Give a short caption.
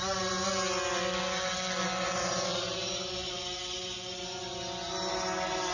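DJI Phantom 4 Pro quadcopter's propellers buzzing in flight, the whine of the blades rising and falling in pitch as the throttle changes.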